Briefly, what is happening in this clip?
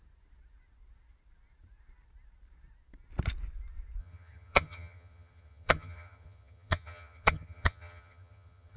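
A large flock of snow geese honking overhead.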